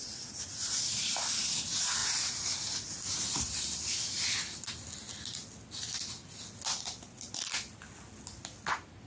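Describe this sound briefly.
Thin foam packaging sleeve being unfolded and peeled open by hand: soft rustling and crinkling broken by several sharp crackles.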